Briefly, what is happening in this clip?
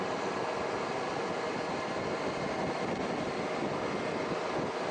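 Suzuki SV400S V-twin motorcycle riding at speed: engine running with steady wind and road noise.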